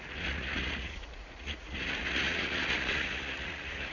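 Surf breaking and washing up a shingle beach, in two swells of hiss, the second longer and louder, with wind buffeting the microphone.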